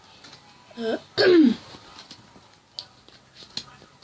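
A boy clearing his throat, a two-part "ahem": a short first sound, then a louder one falling in pitch about one and a half seconds in. A few faint clicks of trading cards being handled follow.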